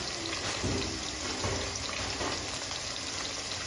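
Fish steaks frying in hot oil in a pan: a steady sizzle with small crackles and pops.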